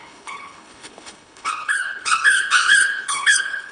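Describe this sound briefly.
A puppy chewing a squeaky soccer-ball dog toy, squeezing out short squeaks in quick runs.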